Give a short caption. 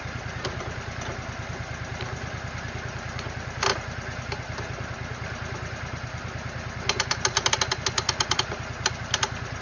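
Lucas swingblade sawmill's engine running steadily at an even speed.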